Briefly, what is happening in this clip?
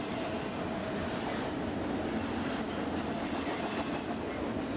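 Intermodal freight train cars rolling past close by: a steady, loud rumble of steel wheels on rail with rapid clacking, and a faint thin wheel squeal now and then.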